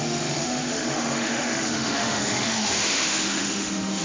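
Offshore racing powerboats running flat out close by: a loud, steady engine drone over the rush of hull and spray. The engine note falls slightly in pitch as a boat goes past.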